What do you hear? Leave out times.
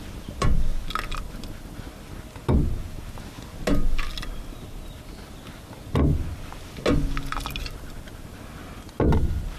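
Metal tongs knocking and clinking against a steel pot and an enamel plate while carrots are lifted out and served, about eight separate knocks, some with a brief ring.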